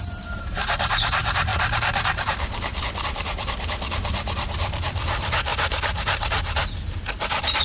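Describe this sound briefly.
Carrot being grated on a metal box grater: fast, continuous rasping strokes with a few short pauses. Birds chirp briefly now and then.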